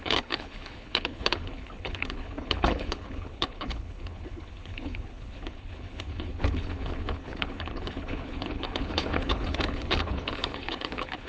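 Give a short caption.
Mountain bike rolling over a rough dirt singletrack, heard through a camera mounted on the bike: a dense, irregular clatter of rattles and knocks from the bike and mount over a continuous low rumble.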